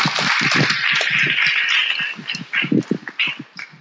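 Audience applauding, dying away in the last second.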